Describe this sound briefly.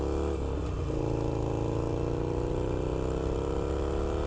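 Harley-Davidson Iron 883 Sportster's air-cooled V-twin, running through a Gallop Flying Comet 2-into-1 exhaust, accelerating under way.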